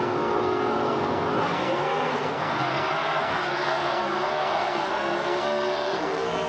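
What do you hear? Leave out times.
Two A/Gas gasser drag cars, one a 1955 Chevy, idling and revving loudly at the starting line, their engine pitch held and stepped up and down.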